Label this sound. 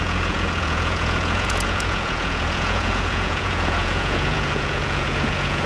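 truck engine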